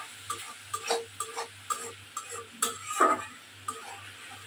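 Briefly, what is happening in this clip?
Metal spatula stirring and scraping thick masala gravy around a metal wok, with irregular clinks and scrapes against the pan over the sizzle of frying oil.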